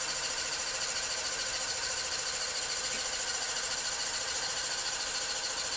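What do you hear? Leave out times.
LEGO L motor driving a pneumatic pump, running steadily as a faint whir with a fast, even ripple while the arm is worked by the valve switches.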